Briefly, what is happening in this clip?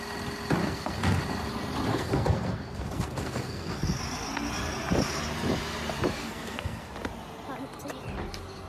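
Mercedes-Benz Econic bin lorry at work: its engine runs under a steady high whine.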